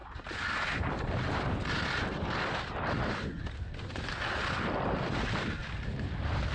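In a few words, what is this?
skis on snow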